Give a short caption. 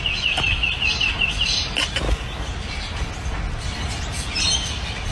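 Outdoor ambience.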